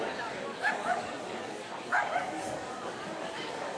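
A dog yipping in two short pairs of high calls, one pair about a second in and the other about two seconds in, over a steady murmur of crowd chatter.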